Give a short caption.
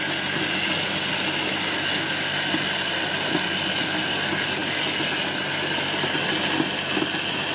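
Homemade mini corn sheller running steadily, its belt driven by a converted water-pump electric motor.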